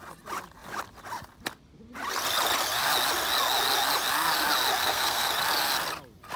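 JJRC Q46 RC car's electric 540 motor and gear drivetrain whirring in short throttle bursts, then running hard for about four seconds with its pitch wavering as the car climbs a curb. It cuts off suddenly near the end.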